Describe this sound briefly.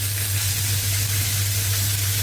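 Pieces of pollock dropped into hot olive oil with softened onion and garlic in a nonstick frying pan, setting off a steady sizzle that swells as the fish goes in. A steady low hum runs underneath.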